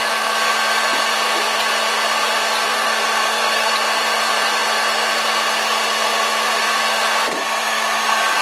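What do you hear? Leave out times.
Hot air gun blowing steadily, a loud even rush of air over a steady motor hum and whine.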